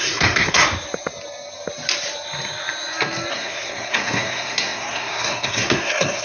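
Small electric motor whirring steadily with a thin whine, with scattered knocks and clicks of handling.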